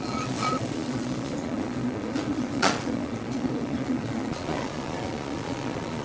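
Restaurant room tone: a steady low hum, with a few light clinks of tableware. The sharpest clink comes about two and a half seconds in.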